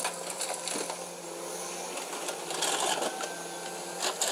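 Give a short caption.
Kobelco hydraulic excavator working: a steady engine hum with short rising and falling hydraulic whines, broken by irregular clusters of clanks and knocks as the bucket digs dirt and loads it into a dump truck.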